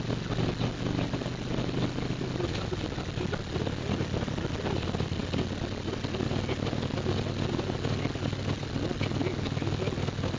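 Motorcycle engine running steadily at cruising speed, heard from a helmet camera, with wind buffeting the microphone.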